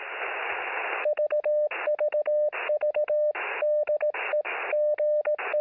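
Radio static hiss for about a second, then a Morse code (CW) tone keyed on and off in quick dots and dashes, with short bursts of static between the groups, heard through a radio receiver.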